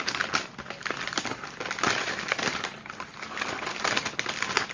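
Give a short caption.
Gold foil packaging of a Panini Adrenalyn XL trading-card starter pack crinkling and rustling as it is torn open and its card packets pulled out.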